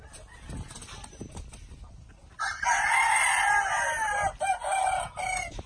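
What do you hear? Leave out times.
Gamefowl roosters crowing several times in a row, with a few shorter clucking calls in between.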